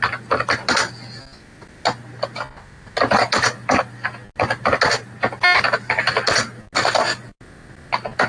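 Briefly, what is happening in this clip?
Typing on a computer keyboard, heard over a video-call microphone: bursts of rapid keystrokes separated by short pauses, over a faint steady low hum.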